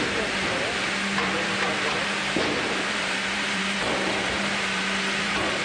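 FIMAKSAN Fİ.120/HDG vertical band saw sawmill with its log carriage running: a steady motor hum under a dense hiss of sawing wood, with one knock about two and a half seconds in.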